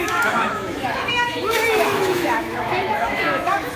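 Overlapping chatter and calls of young children and adults in an indoor swimming pool, with water splashing underneath.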